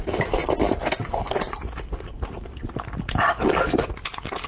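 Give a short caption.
Close-miked eating of spicy bullfrog: chewing and biting on the pieces, with chopsticks clicking against the bowl.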